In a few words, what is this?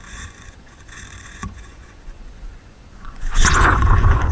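underwater camera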